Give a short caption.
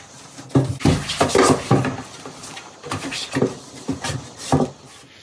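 A trigger spray bottle spritzing cleaner onto cabinet shelves in two quick runs of about six or seven sprays each. Between and after the runs come a cloth wiping the shelves and scattered knocks and bumps against the cabinet.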